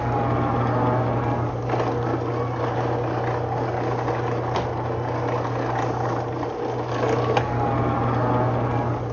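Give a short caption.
Electric dough sheeter running with a steady motor hum as cassava dough is fed through its rollers.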